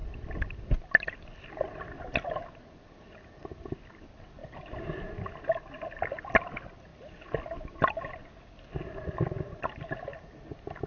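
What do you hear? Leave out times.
Water sloshing and gurgling heard muffled through a GoPro's waterproof housing while snorkeling.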